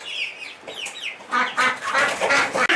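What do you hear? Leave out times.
A flock of young Rhode Island Red hens chirping and clucking together, a dense chorus of short high calls.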